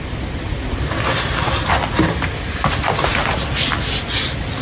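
A leather strop being handled and buckled onto a wooden rail: soft rustling of the leather with a few light clicks near the middle.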